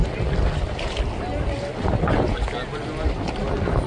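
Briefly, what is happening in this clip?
Wind buffeting the microphone over choppy sea.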